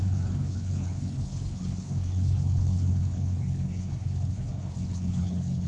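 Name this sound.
motor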